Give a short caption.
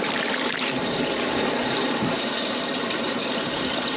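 Water splashing and sloshing in a stock water trough as a hand sweeps and scrubs it out.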